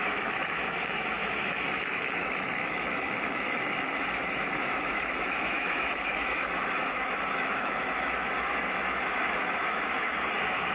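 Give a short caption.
Steady wind rush and road noise on the microphone of a vehicle moving at about 40 km/h, loud and unbroken.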